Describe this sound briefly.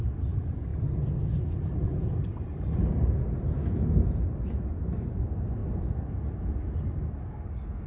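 Thunder rolling in a thunderstorm.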